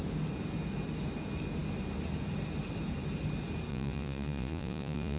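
Steady machinery hum and noise of a running production machine, with faint high-pitched whines running through it that drop out near the end.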